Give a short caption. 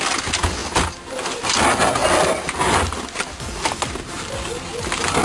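Wooden dog-house roof being lifted off: knocks and scraping of wood.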